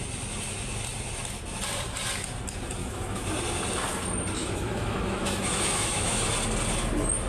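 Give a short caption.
Steel shovel scraping into a pile of crushed gravel, with stones clattering, stroke after stroke.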